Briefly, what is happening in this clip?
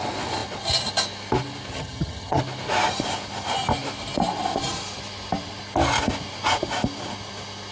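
Close handling noise.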